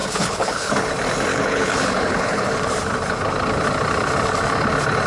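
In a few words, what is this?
car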